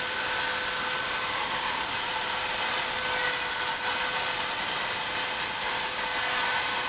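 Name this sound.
CNC router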